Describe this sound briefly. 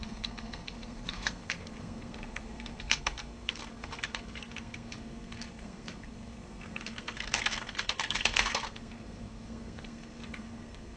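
Typing on a computer keyboard: scattered single key presses.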